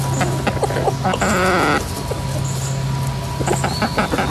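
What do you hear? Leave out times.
Chickens clucking, with scattered clicks and rustling from a hen being handled as a harness is fitted on her.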